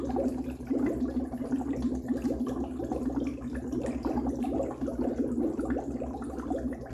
Sound effects > Natural elements and explosions
WATRBubl-Samsung Galaxy Smartphone Bubbling, Large Nicholas Judy TDC
Phone-recording, bubbles, large, water